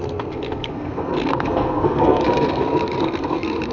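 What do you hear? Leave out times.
A car driving along, its engine and road noise heard from inside the cabin through a dash cam's microphone.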